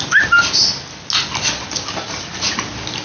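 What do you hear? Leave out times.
A person eating instant fried noodles at close range.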